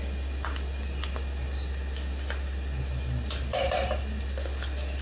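A metal spoon clicking and scraping against a small plastic cup and the rim of a pot as a minced ingredient is tipped in: a few light clicks, then two sharp knocks close together near the end. A steady low hum runs underneath.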